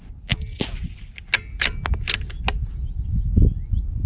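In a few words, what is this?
rifle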